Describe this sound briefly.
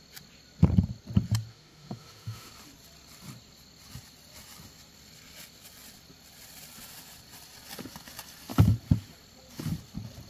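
Handling noise: scattered dull knocks and bumps as cobs of boiled corn and a basket are handled.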